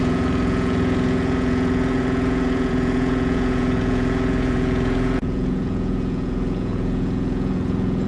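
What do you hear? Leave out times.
A sailboat's small auxiliary engine motoring along with a steady, even drone.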